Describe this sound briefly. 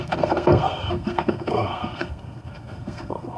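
Plastic air-intake parts clacking and clicking as gloved hands push them into place.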